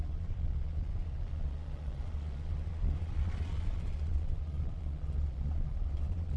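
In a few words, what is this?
car engine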